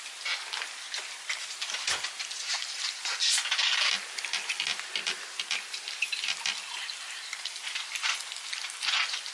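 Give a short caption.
Two domestic cats eating meat treats from small plates: a steady irregular patter of wet lip-smacking, licking and chewing clicks, with a few louder sharp clicks.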